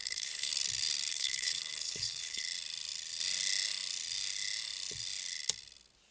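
Spring motor of a Paillard Bolex clockwork movie camera being wound with its side crank: a steady ratcheting whir with a few dull knocks. One sharp click about five and a half seconds in, then the sound cuts off.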